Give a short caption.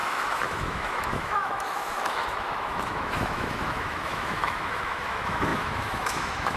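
Ice hockey in play, heard up close from the referee on the ice.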